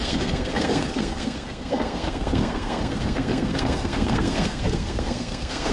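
Mountain bike riding down a dirt trail: tyres rolling over the ground with a steady stream of knocks and rattles from the bike over bumps, and wind rumbling on the microphone.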